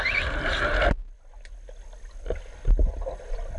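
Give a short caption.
Muffled underwater sound of pool water around a submerged action-camera housing: churning water and gurgling with many small knocks.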